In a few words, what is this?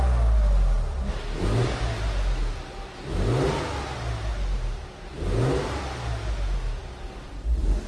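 car engine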